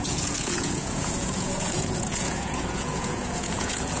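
Plastic bubble wrap crinkling and crackling with scattered small clicks as it is handled and pulled away.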